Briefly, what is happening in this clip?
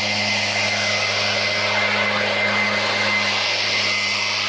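Leaf blower running steadily: a constant motor hum under a loud rush of air.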